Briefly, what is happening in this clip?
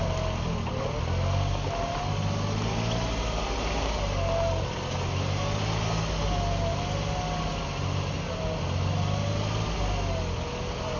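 Suzuki Jimny's engine crawling over a rough dirt track, its pitch wavering up and down as the throttle is worked.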